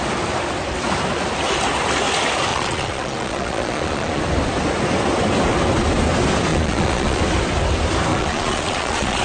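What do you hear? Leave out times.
Sea waves surging and washing back.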